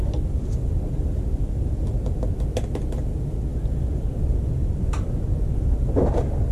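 Steady low rumble, with a few light clicks and taps of a metal spoon scooping bentonite powder in a small plastic cup.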